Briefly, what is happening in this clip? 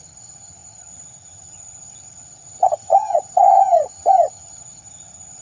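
Spotted dove (tekukur) cooing.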